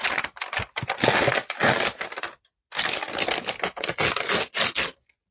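Brown paper bag being torn along a steel ruler and crinkling in the hands: crackly ripping in two stretches of about two seconds each, with a short break about two and a half seconds in. The tear comes out ragged rather than clean.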